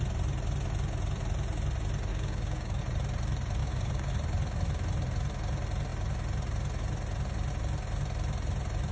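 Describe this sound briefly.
Diesel dump truck engines idling with a steady low running sound.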